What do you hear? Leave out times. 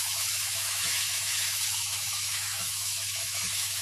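Boiled white chickpeas frying in hot oil with browned onions in a nonstick wok: a steady sizzling hiss, with light scrapes of the spatula as they are stirred.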